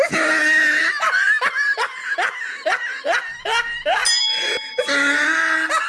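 Someone laughing in a run of short, repeated bursts. About halfway through, a short ringing chime comes in over it.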